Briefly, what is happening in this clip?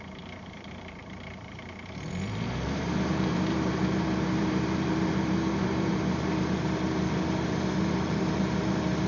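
Bobcat mini excavator's diesel engine idling.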